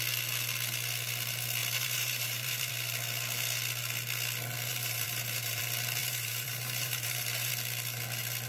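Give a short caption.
Stick (arc) welding.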